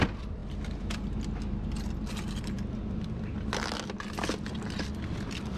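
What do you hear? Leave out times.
Bottles knocking and clinking as they are set onto fridge shelves one after another, in an irregular run of sharp clicks over a steady low hum.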